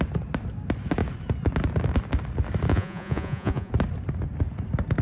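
Fireworks display: a rapid, irregular barrage of bangs from shells bursting and rockets launching, several a second, over a continuous low rumble.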